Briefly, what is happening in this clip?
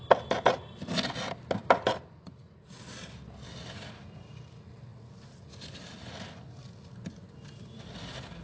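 Fingernails scraping and crunching soft white freezer frost: two runs of quick, sharp scrapes.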